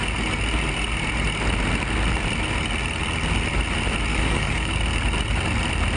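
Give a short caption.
Piper Archer III's four-cylinder Lycoming engine and propeller running steadily at takeoff power, a loud, even drone with a heavy low rumble, through the takeoff roll and climb-out.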